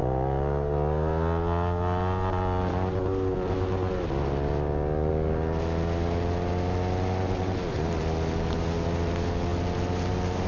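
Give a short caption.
Motorcycle engine pulling through the gears.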